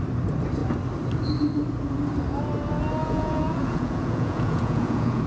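Alstom NS-16 metro train running, heard from inside the driver's cab: a steady rumble, with faint whining tones around the middle.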